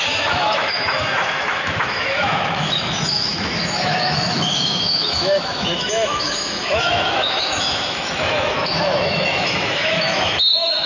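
Basketball game in a gym: a ball dribbled on the hardwood floor and players' and spectators' voices calling out, echoing in the large hall.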